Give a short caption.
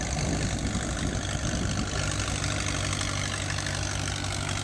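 Vintage farm tractors driving past one after another, their engines running steadily, each engine's note bending as it goes by.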